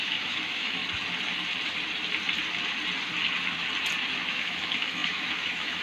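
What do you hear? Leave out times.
Chicken pieces frying in a thick sauce with curry leaves in a nonstick pan: a steady sizzle, with a few faint clicks.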